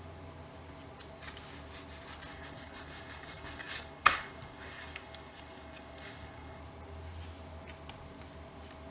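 Quick back-and-forth rubbing strokes on paper, growing louder, ending in one sharp click about three and a half seconds in, followed by a few softer scrapes.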